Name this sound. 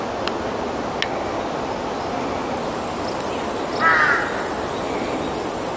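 insect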